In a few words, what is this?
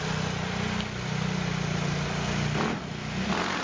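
motorcycle engine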